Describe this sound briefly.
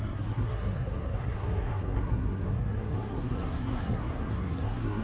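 Motor scooter running while being ridden: a steady engine note under road noise, with wind rumbling on the microphone.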